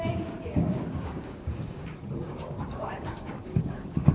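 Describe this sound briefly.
Horse's hooves striking the sandy arena footing at a canter, with voices in the background.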